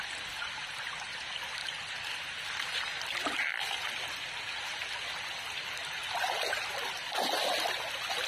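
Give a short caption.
Shallow stream trickling over stones, with a few louder splashes and knocks from hands and feet moving among the rocks and water.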